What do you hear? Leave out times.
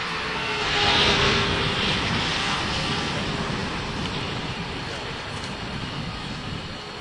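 Road traffic passing on the highway.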